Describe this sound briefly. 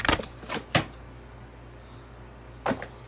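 Takeout packaging being handled: a cardboard box opened and an aluminium foil wrapper crinkling open, with a run of sharp clicks and crackles.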